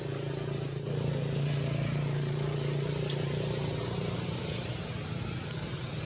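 Steady low engine hum of a motor vehicle going by, swelling over the first two seconds and then slowly fading. A short high chirp sounds about a second in.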